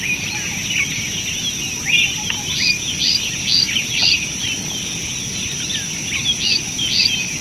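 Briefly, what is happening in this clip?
Many small birds chirping and calling over a steady, high-pitched insect drone.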